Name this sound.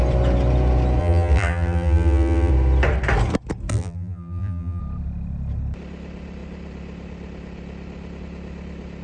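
skid steer engine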